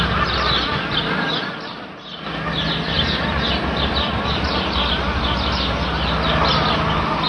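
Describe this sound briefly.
Eeve Toadi robotic lawn mower's motors humming steadily as it turns on the spot without moving off: the mower is stuck in one place.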